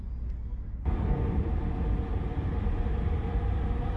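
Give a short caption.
Low rumble inside a high-speed train carriage with a few light clicks.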